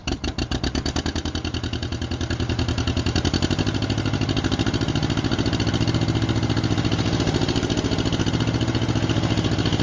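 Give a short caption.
John Deere MC crawler tractor's two-cylinder engine starting: it fires at once.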